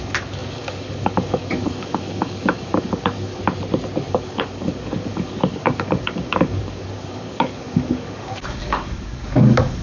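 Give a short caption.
Wooden spoon stirring frothed milk in a glass cup, with many light, irregular clicks and taps of the spoon against the glass.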